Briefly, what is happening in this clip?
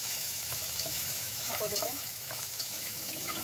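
Chopped beef sizzling steadily as it is sautéed in a nonstick saucepan, a spatula stirring it with a few sharp clicks and scrapes against the pan.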